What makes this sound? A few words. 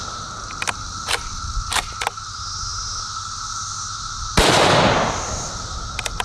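rifle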